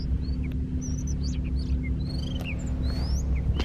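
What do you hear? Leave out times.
Honda Cub motorcycle's single-cylinder engine idling steadily through an aftermarket Yoshimura exhaust, with small birds chirping over it in short rising and falling calls.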